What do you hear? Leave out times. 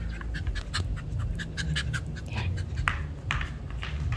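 Shih Tzu puppy panting in quick, short breaths while playing.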